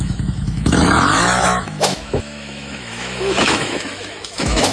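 Quad bike engine revving hard, rising in pitch, then a small scooter engine running, with a couple of sharp knocks in the last seconds.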